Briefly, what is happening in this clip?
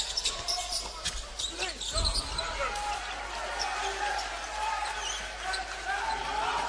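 Basketball game sound from inside an arena: the ball dribbling and bouncing on a hardwood court, with players' and spectators' voices echoing in the hall.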